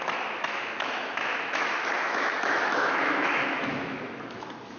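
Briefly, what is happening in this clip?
Table tennis ball clicking off the bats and table during rallies, over a background of voices in the hall.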